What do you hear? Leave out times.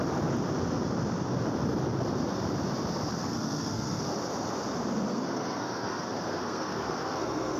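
Wind rushing over the microphone and road noise from a moving vehicle, a loud steady rush.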